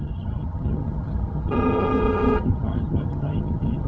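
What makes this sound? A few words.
car horn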